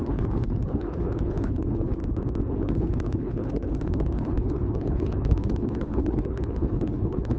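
Car cabin road and engine noise picked up by a dashcam, speeded up with the time-lapse playback into a dense, steady rumble with rapid clicking.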